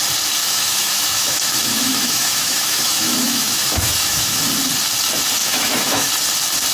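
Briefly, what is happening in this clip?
Minced beef sizzling in olive oil in a frying pan, a steady hiss broken by a few sharp knocks against the pan.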